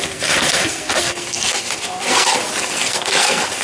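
A small zipper being pulled in several short rasping strokes, the loudest about two and a half seconds in.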